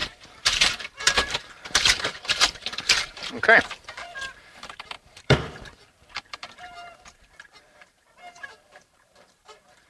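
Water and wet clothes sloshing in the drum of a top-loading washing machine as a wooden stick is plunged up and down by hand, in quick repeated splashes, to give the wash extra agitation. A single thump follows about five and a half seconds in.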